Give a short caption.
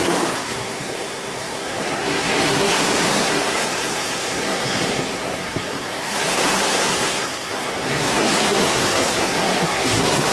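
Ocean surf: waves washing in one after another.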